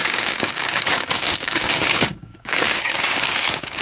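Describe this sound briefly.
Thin plastic mailing envelope crinkling and rustling as it is handled and opened.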